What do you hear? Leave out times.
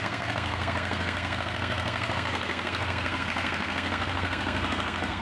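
John Deere G's two-cylinder engine idling steadily while the tractor is hitched to the pulling sled, waiting for its pull.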